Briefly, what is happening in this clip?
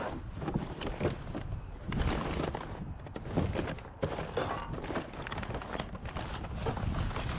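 Rubbish being rummaged through by hand in a plastic wheelie bin: plastic drink bottles, cardboard packaging and bags clattering, knocking and crinkling in an irregular run of clinks and thuds.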